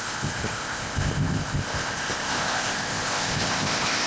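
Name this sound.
car engine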